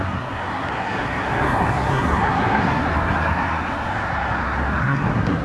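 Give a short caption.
Scania V8 truck tractors driving past at low speed, their engines running with a deep, steady note.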